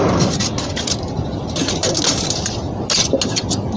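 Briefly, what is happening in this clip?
Breath blown through a metal fire-blowing pipe into a campfire.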